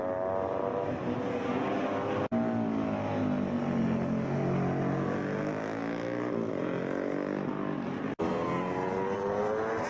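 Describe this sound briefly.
Classic racing motorcycles at speed on a street circuit, engines revving hard and falling back through gear changes as the bikes pass close by, one after another. The sound breaks off sharply a few times.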